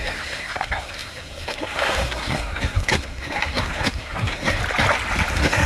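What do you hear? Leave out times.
Water splashing and trickling as clothes are rinsed by hand in pond water. The cloth is dipped, swished and lifted so that water pours off it, with irregular small slaps and splashes throughout.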